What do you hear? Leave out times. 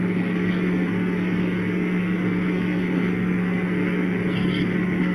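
Steady low drone with a constant humming tone, and a few faint, brief high bird chirps scattered through it.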